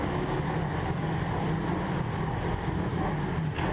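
125cc pit bike engines running as several bikes ride around an indoor kart track, a loud, steady drone.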